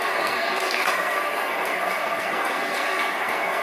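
Thick, runny chocolate cake batter pouring from a plastic bowl into a paper-lined cake tin: a soft, steady squishing, with one faint click about a second in.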